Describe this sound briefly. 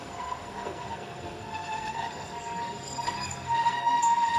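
Keihan 600-series train (car 618) running in toward the camera, its noise slowly building.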